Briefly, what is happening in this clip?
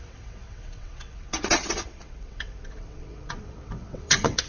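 Hand tools and metal parts clinking and knocking against a car's front wheel hub and brake assembly.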